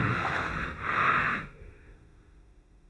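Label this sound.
fire hose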